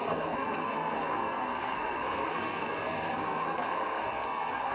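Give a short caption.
Model train running along the track, heard from a camera riding on one of its coaches: a steady rolling rumble of the wheels on the rails.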